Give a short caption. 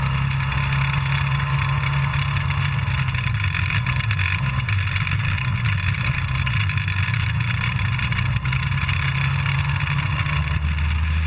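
IAME Leopard 125cc two-stroke kart engine heard onboard, running at low revs among other karts' engines.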